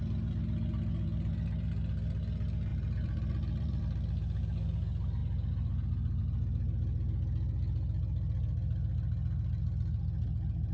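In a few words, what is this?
truck engine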